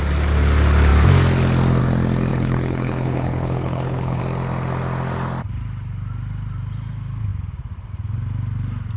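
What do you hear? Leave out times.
Honda CT125 motorbike's single-cylinder four-stroke engine riding past on a gravel bush track, growing louder as it nears and fading as it goes by, with the tyres crunching over loose gravel.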